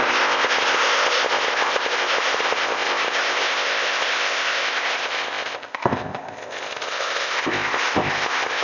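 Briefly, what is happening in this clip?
Fireworks.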